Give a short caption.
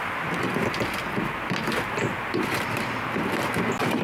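Handling noise from parts being lifted and pulled out of a fibreglass hovercraft hull.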